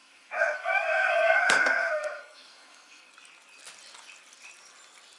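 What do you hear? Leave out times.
A whisk-spoon stirring flour into batter in a ceramic bowl, with faint scraping and light clicks.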